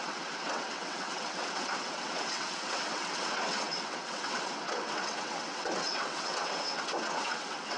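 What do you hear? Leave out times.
A vehicle driving slowly over a rough, muddy track, heard from inside its stripped-out cab: steady engine and road noise with loose parts rattling and knocking.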